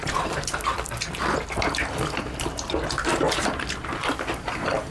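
Soft, close-miked chewing and biting of thin-crust pizza, a string of small clicks and crunches.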